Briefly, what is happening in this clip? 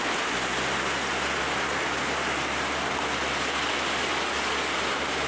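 Ocean surf washing against the shore, with wind on the microphone.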